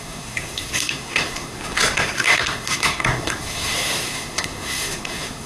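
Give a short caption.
Mega Bloks First Builders large hollow plastic blocks being handled and pressed together: irregular clicks and clacks of plastic on plastic, some single, some in quick clusters.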